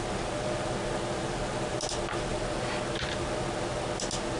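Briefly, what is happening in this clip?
Scattered clicks of computer keyboard keys and mouse buttons, about a dozen, some in quick pairs, over a steady low electrical hum.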